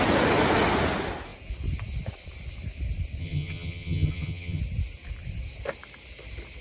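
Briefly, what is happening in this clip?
Trevi Fountain's water cascades rushing steadily into the pool.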